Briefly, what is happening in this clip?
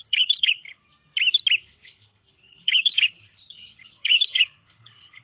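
Ashy tailorbird (prenjak) calling.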